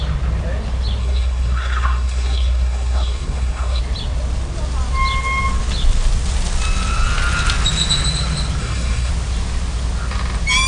Köpenick, Freiheit15, sitting outside having a coffee, listening to a squeaking old ship moved by wind and waves.
(Sony PCM D50, DPA4060)
Berlin, Germany